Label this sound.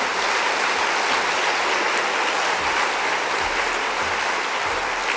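audience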